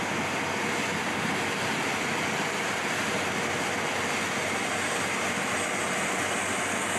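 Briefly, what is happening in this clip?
Seismic vibrator trucks' diesel engines running loudly under a strong high hiss.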